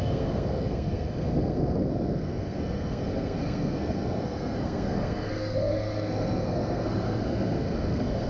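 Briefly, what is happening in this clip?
Yamaha RX two-stroke single-cylinder motorcycle engine running at speed on a top-speed run.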